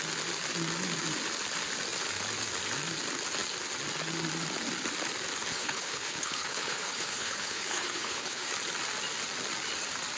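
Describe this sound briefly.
Heavy rain pouring steadily onto a waterlogged street.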